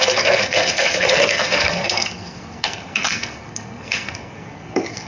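Water poured from a plastic bottle into a plastic blender jar, a steady splashing fill that stops about two seconds in. A few light clicks and knocks follow.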